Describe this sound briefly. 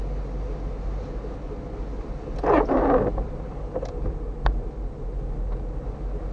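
Low, steady rumble of a car driving slowly on a wet street, heard from inside the cabin.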